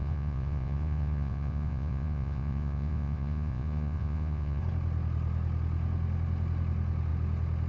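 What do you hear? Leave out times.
Case 580 Super K backhoe's diesel engine idling steadily with a deep, even hum.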